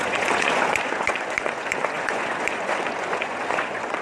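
Audience applauding, with six louder, sharp claps close by in the middle, about three a second; the applause dies down toward the end.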